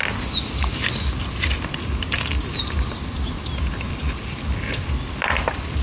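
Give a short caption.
Outdoor forest ambience.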